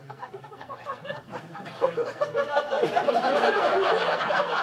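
Audience laughing, starting quietly and swelling into fuller laughter about one and a half seconds in.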